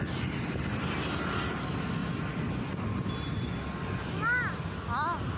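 Wind rushing over the microphone and the steady road and engine noise of a moving two-wheeler in city traffic.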